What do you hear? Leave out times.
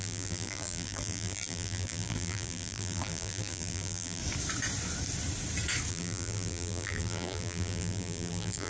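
A grilled scallop sizzling in its half shell, hot from the wood stove, with scattered light clicks of metal utensils.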